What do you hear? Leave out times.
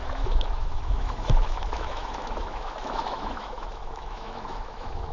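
Sea water lapping and gurgling against shoreline rocks, with a steady low rumble of wind on the microphone.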